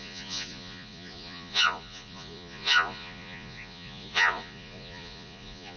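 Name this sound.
animal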